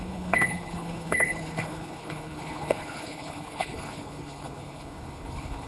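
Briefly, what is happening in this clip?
Radio-controlled 1/10 scale 4WD off-road buggies running on a dirt track, heard as a steady low hum that slowly drops in pitch.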